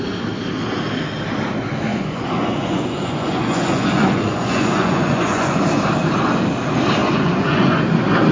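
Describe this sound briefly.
Military fixed-wing aircraft flying by low.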